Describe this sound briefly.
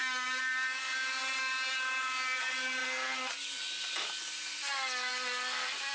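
Bosch electric metal shear cutting through thin aluminum sheet.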